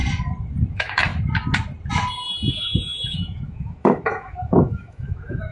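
Metal knocks and clinks from a stainless steel mixer grinder jar and tools being handled; one strike about two seconds in rings on with a high metallic tone for about a second.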